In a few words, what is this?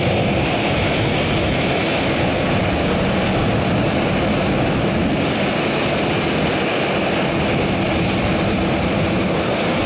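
jet engine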